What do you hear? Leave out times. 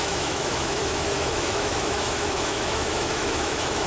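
Wahoo direct-drive smart trainer and bike drivetrain whirring steadily as the rider pedals hard against about 320 W of resistance in a ramp test.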